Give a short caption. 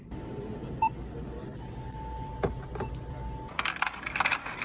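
Coins being fed into a self-checkout machine's coin slot, clicking and rattling as they drop inside.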